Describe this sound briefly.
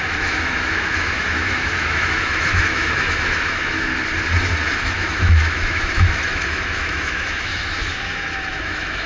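A rental go-kart's engine running steadily, heard from a camera mounted on the kart, with a constant high drone and a pitch that wanders a little through the corners.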